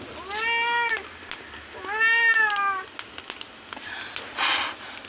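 Domestic cat meowing twice, each a drawn-out meow of about a second that rises and then falls in pitch. A few sharp clicks come between and after the meows.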